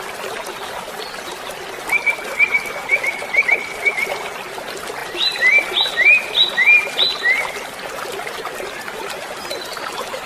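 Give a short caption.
Nature ambience.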